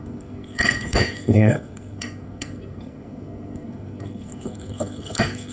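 Metal fork clinking and scraping against a ceramic ramekin while whisking a runny butter, sugar and egg-yolk batter: two sharp clinks about half a second in, another near the end, with light taps in between.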